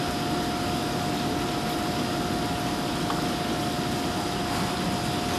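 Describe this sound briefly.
Commercial gas wok burner rushing steadily under a wok of hot oil, with battered fish pieces sizzling as they deep-fry, over a steady high tone.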